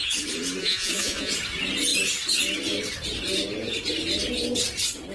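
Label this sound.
budgerigar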